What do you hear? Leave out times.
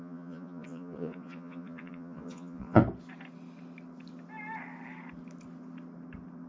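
Open speakerphone line in a pause of the call.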